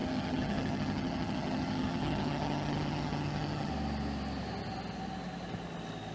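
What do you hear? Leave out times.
Cummins NTC-350 six-cylinder turbo diesel in a 1982 Kenworth W900 semi truck, running.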